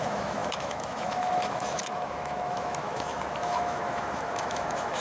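Steady roar of distant road traffic, like a freeway carrying a lot of cars, with a steady tone running through it and scattered sharp clicks.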